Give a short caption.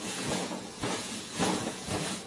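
Plastic cups knocked and slid across a cardboard box as hands shuffle them: a quick run of sharp taps.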